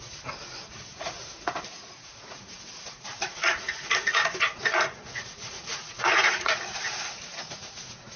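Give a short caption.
A cleaning sponge or cloth rubbing and wiping over hard household surfaces.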